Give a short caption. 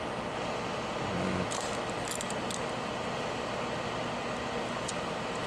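Steady rushing hiss of a hot air rework station's blower left running.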